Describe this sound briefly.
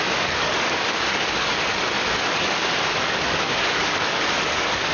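Steady rain during a thunderstorm: an even hiss of falling rain, with a few sharp drop ticks now and then.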